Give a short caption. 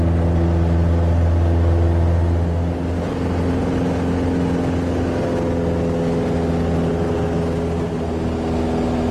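Light high-wing plane's engine and propeller droning steadily, heard from inside the cabin.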